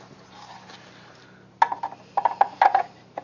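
Quick series of sharp plastic clicks and knocks as a Drill Doctor 500X drill bit sharpener and its chuck are handled and repositioned, starting about halfway through after a quiet start. A faint steady low hum sits underneath.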